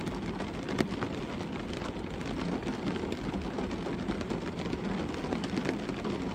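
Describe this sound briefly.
Gentle rain falling on a car, heard from inside the cabin: a steady patter of drops on the roof, bonnet and windscreen, with many small single taps standing out.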